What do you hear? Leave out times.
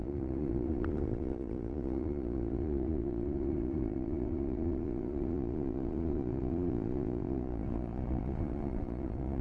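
Kawasaki Z900 inline-four engine with an Arrow titanium exhaust, running at a steady engine speed under way.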